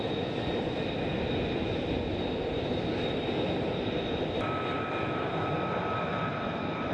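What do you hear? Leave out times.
F-35 fighter jet's turbofan engine running, a steady high whine over a broad rush.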